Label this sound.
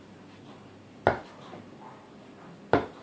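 ball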